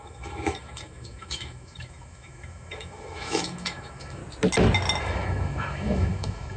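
Glass bowl and chopsticks set down on a wooden floor with one sharp clink about four and a half seconds in, the loudest sound. Before it, faint light clicks of chopsticks against the glass bowl.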